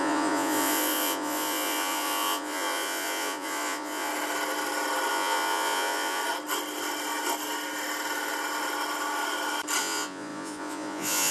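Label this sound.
wood lathe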